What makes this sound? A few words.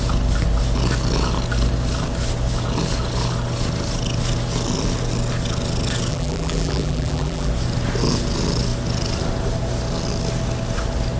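cat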